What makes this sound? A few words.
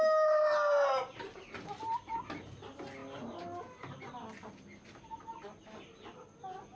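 chicken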